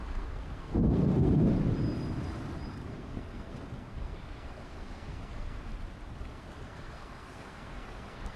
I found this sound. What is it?
Soundscapes > Nature
Storm over the harbour pt.1
Soundscape recorded at the village of Santa Maria Salina on the island of Salina. Ominous clouds loom above and cover the island's volcanoes. Thunder and strong wind are the protagonists of the recording along with the crashing of the waves on the breakwater. Sounds of cars and motorbikes can also be heard in the distance. A few turtle doves in the distance. The wind is so strong that the windscreen is not enough to protect the capsules from creating bumbs and clips (removed from the recording with as conservative an editing as possible) Recorded date: 18/06/2025 at 14:19 with: Zoom H1n with windscreen. Processing: no processing
ambience, field-recording, freesound20, italy, nature, outdoor, sea, storm, summer, thunder, waves, wind